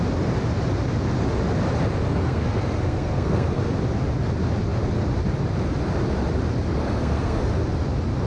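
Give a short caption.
Steady wind rush and tyre noise from a vehicle driving along an asphalt road, with wind buffeting the microphone.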